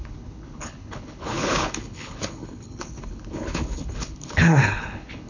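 Cardboard shipping box being handled and shifted on a table: rustling and scraping of cardboard with a few light knocks, loudest about two seconds in. A short hum from a woman, falling in pitch, comes near the end.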